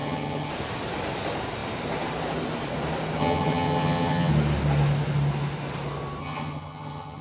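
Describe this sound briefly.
Argo Parahyangan express passing through the station without stopping.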